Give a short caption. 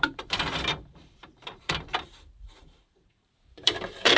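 Split bamboo slats clattering and knocking against one another and against the bamboo chair frame as they are laid across the seat and pressed down.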